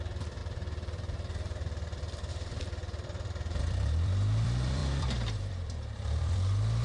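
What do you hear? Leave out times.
Wheel loader's diesel engine running steadily.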